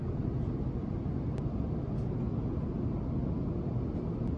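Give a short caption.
Steady roar of airflow and engines inside the cabin of an Airbus A350-900 in cruise, with a few faint clicks. The noise shifts in tone a few times.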